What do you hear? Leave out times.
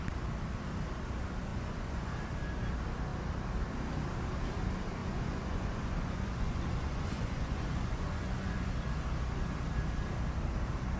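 Steady low rumble of a running motor vehicle engine.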